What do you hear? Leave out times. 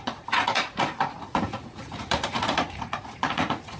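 A screwdriver working the screws of the CPU heatsink and fan in a Dell OptiPlex 7050, with irregular clicks, metal clinks and rattles.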